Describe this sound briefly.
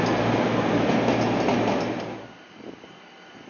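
Class 222 Meridian diesel multiple unit passing close by: a loud, steady rumble of engines and wheels with faint regular wheel clicks.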